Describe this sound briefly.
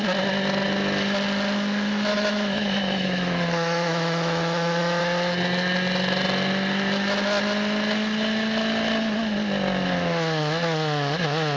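Onboard sound of an Elan DP-02 prototype race car's four-cylinder engine at high revs, holding a steady note.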